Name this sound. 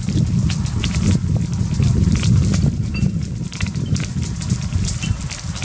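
fire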